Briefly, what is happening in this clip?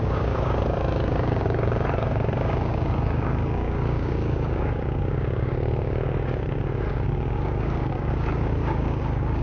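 Suzuki GS150SE's single-cylinder four-stroke engine running under load as the motorcycle climbs a rocky dirt track, with a heavy low rumble throughout.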